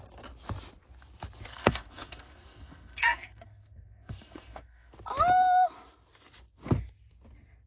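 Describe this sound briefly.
Cardboard shipping box being handled and opened by hand: rustling, scraping and tearing of packing tape and paper.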